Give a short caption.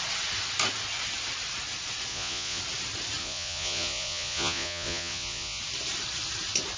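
Chicken pieces and ground spices sizzling in hot oil in a black kadai while a metal spatula stirs them.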